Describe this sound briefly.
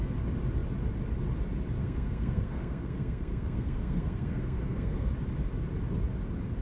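Steady road noise inside a moving car: a low, even rumble of tyres on asphalt and air rushing past.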